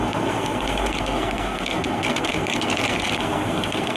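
Plastic 3x3 mirror cube being handled and its layers turned, giving a string of faint clicks that come thickest in the middle of the stretch.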